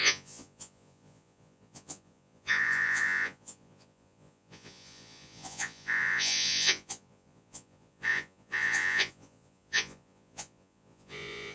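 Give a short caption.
Receiver audio from an RTL-SDR software radio tuned near 441 MHz.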